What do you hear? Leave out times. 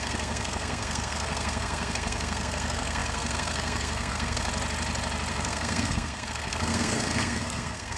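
Yamaha Ténéré motorcycle engine running steadily at idle with a strange noise from inside the engine that the owner is trying to track down.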